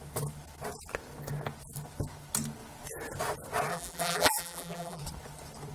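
Scattered small clicks and rustles of plastic lens-barrel parts being handled and fitted together with gloved hands and tweezers, with one sharper click about four seconds in.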